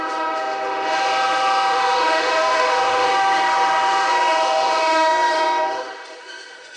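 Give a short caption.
Freight diesel locomotive's multi-chime air horn sounding for a grade crossing.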